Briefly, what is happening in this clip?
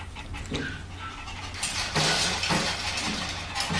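A three-month-old puppy mouthing and chewing a plush toy.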